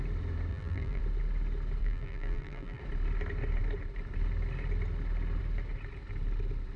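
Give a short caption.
ATV engine running as the machine climbs a rough, muddy trail, its level rising and falling with the throttle, with frequent rattles and knocks from the machine jolting over roots and ruts.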